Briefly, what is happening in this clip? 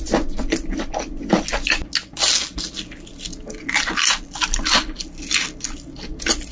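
Close-miked chewing of a fried cheese ball, a fried coating around chewy rice cake and cream cheese: a dense run of rapid crunching and chewing sounds.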